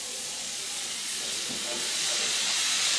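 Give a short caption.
Narrow-gauge steam locomotive letting off steam.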